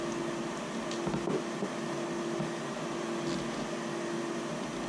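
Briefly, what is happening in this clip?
Small clicks and knocks of a 3D-printed plastic gimbal part and servo being handled and pushed to make it fit.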